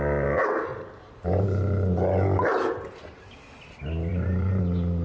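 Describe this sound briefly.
A German shepherd growling low and steadily in three long stretches, the first two each ending in a short sharp bark: a warning to keep the border collie away from the bones.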